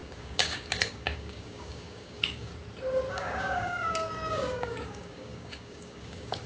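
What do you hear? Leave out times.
Metal spoon clinking and scraping in a small glass bowl of fruit salad, with soft chewing between the clicks.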